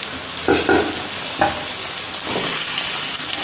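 Potato wedges frying in hot mustard oil in an aluminium karahi, the oil sizzling steadily, with a few soft knocks as more wedges are dropped into the pan.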